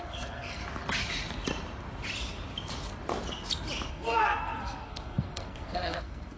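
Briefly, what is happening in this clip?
Tennis ball struck by rackets and bouncing on the court, sharp hits at irregular intervals through a rally, with a few short shouts from voices.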